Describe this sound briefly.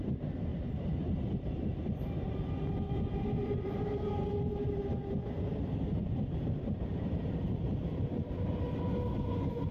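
Old-model EMU electric local train accelerating past at close range.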